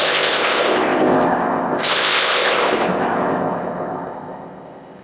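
Belt-fed machine gun firing long, rapid bursts for about four seconds, the shots echoing in an indoor shooting range, then dying away.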